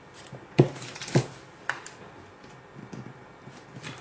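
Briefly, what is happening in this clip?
Metal springform cake pan holding a baked apple cake set down on the counter and shifted into place.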